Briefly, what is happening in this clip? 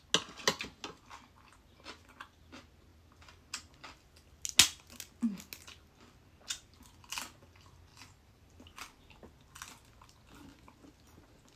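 Close-up crunching and chewing of crisp cucumber salad: irregular crunchy bites and wet mouth sounds.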